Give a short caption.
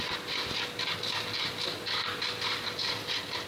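Metal spoon stirring crushed, uncooked instant noodles mixed with their seasoning in a plastic bowl: quick, irregular scraping and crunching strokes.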